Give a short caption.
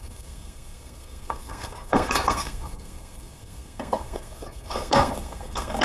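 Small metal engine parts clinking against each other as they are picked up and handled.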